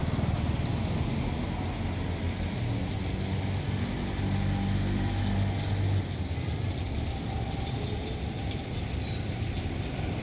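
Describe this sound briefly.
Street traffic: motor scooter and car engines running past on a road, a steady low rumble that swells and fades as vehicles go by.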